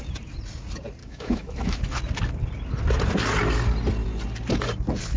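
Bricklaying at a red-brick wall: scattered light knocks and taps of brick and trowel, with a short scraping sound about halfway through, over a steady low rumble of wind on the microphone.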